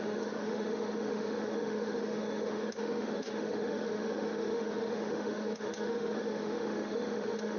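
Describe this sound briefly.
1200-watt electric hot-air popcorn popper running with a steady fan-and-heater drone, while kernels pop sporadically: scattered sharp cracks, a dozen or so, spread through.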